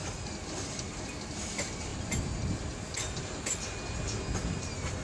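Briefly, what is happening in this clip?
Freight train boxcars rolling past, wheels clicking irregularly over the rail joints over a steady rumble.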